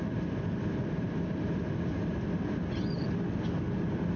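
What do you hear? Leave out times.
Cabin noise of a Boeing 737-800 taxiing: a steady hum over a rumble from its CFM56-7B engines near idle.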